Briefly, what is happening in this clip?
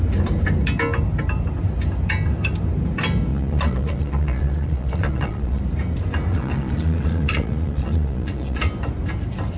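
Scattered light metal clicks and clinks from a new Honda Civic front brake caliper being worked by hand onto its bracket over the rotor, over a steady low rumble.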